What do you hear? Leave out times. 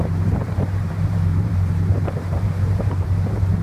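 Motorboat engine running at a steady speed, a constant low hum, over the noise of the foaming wake and wind buffeting the microphone.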